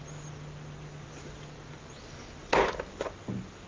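One sharp knock about three seconds in, then a few lighter knocks and taps, as from handling something on a wooden workbench.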